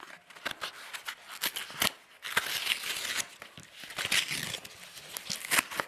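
A knife slicing through the cardboard of a shipping box in a string of irregular scratchy scrapes and clicks, then the cut cardboard being pulled apart with rustles and tearing.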